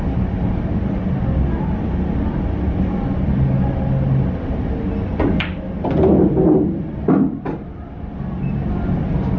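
Pool balls clacking on a billiard table: a cue tip striking the cue ball and balls knocking together, a handful of sharp clicks a little past halfway through. A steady low room hum runs underneath.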